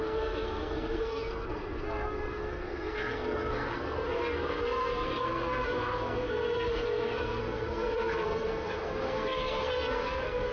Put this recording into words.
British Motorcycle Grand Prix 2018 ... moto two ... free practic three ... maggotts ... lvalier mics clipped to sandwich box ...